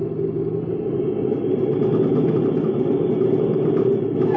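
Simulated V8 truck engine sound from the RC Scania model's onboard sound module (speaker), idling steadily. Near the end a short hiss, the module's air-brake sound.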